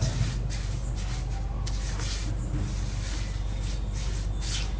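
Silicone spatula stirring and scraping semolina roasting in ghee around a nonstick pan, in repeated uneven strokes, over a steady low hum.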